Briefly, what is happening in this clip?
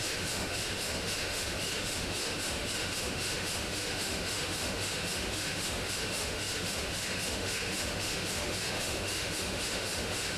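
1904 Sulzer tandem-compound steam engine and the air pump of its condenser running steadily.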